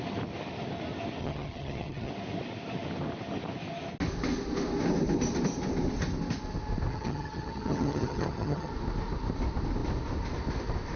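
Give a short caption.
Passenger train running at speed, heard from an open coach door: wheels rumbling and clattering on the rails, with rushing air.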